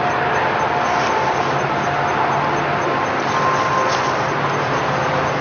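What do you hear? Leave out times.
Crickets singing steadily in one continuous high-pitched trill, over a constant background hiss, with a faint click or two.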